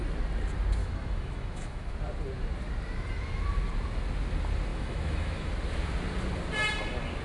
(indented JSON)
{
  "title": "Sec., Donghua St., Beitou Dist., Taipei City - Traffic noise",
  "date": "2012-11-03 10:14:00",
  "latitude": "25.11",
  "longitude": "121.52",
  "altitude": "10",
  "timezone": "Asia/Taipei"
}